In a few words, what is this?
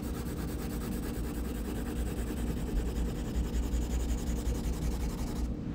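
pencil on paper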